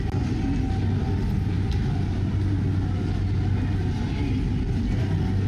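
Busy train station ambience: a steady low hum under the general noise of a crowded platform, with indistinct voices.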